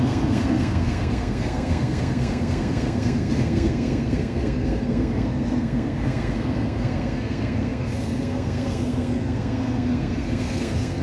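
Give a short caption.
Autorack freight cars of a CSX train rolling steadily past: a continuous rumble of steel wheels on the rails.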